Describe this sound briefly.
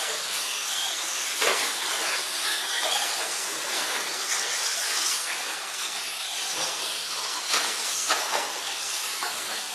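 Several 2wd short-course RC trucks racing on a dirt track: a continuous high-pitched whine of motors rising and falling with the throttle, mixed with hissing from the tyres, and a few sharp knocks.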